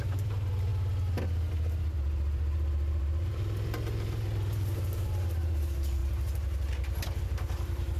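Yamaha side-by-side UTV's engine running under way on a trail, heard from the driver's seat: a loud, steady low drone that shifts slightly in pitch about three and a half seconds in and again near the end.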